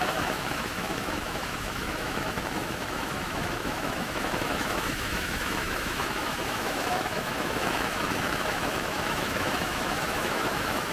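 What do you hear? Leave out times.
Heavy typhoon rain pouring steadily onto a flooded street: a dense, even hiss of rain on standing water that doesn't let up.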